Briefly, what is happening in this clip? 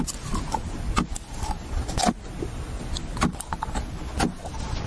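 Close-miked eating sounds.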